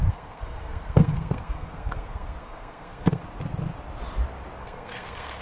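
A few light knocks, the two loudest about a second in and just past three seconds, then from about five seconds a fine hiss of salt grains sprinkled onto sliced mushrooms in an enamel bowl.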